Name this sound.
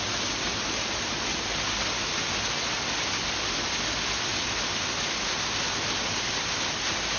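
waterfall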